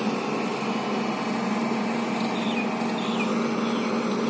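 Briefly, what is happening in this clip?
JCB JS140 tracked excavator's diesel engine running under load, with a steady hum, as the machine levers itself up onto a flatbed truck with its boom and bucket.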